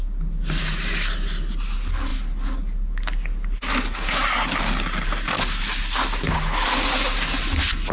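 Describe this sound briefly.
Hands rubbing and scraping over sheets of sticky vinyl, its paper backing and film-covered aluminium on a bench, with scattered sharp clicks.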